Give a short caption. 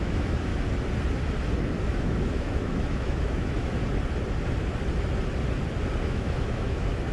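Steady wind rush with engine and tyre drone from a 2016 BMW R1200RS motorcycle cruising at road speed on a coarse chip-seal surface, even and unbroken throughout.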